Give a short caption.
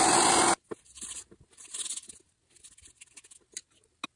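Watercolour brush working on wet paper: soft, scratchy strokes.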